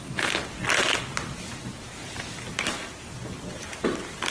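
Potato chip bag crinkling and chips being crunched, in several short crackly bursts.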